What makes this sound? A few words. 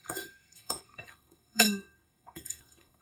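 fork on plate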